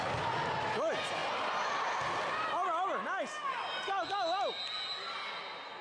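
Indoor volleyball rally: the ball is struck with a sharp slap about half a second in, over steady crowd noise echoing in the gym, and players or spectators shout in two quick bursts of short rising-and-falling calls around the middle.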